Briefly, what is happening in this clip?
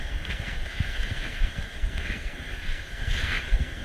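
Norco Bigfoot fat bike riding over packed-snow singletrack: steady tyre noise on the snow with scattered small crackles and clicks, over a constant low rumble.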